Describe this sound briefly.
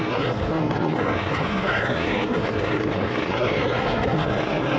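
Several electric remote-control trucks racing on a dirt track. Their motors whine, rising and falling in pitch as they speed up and slow down, over a steady din.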